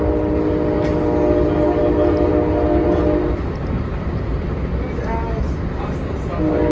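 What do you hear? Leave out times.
A P40DC locomotive's Nathan K5LA five-chime air horn sounds long, long, short, long, the standard warning for a grade crossing ahead, heard from inside a passenger coach. Underneath is the steady rumble of the train running at speed.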